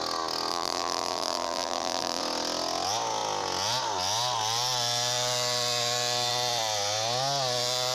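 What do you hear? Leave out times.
Two-stroke Falcon chainsaw running at high revs while cutting a felled teak log.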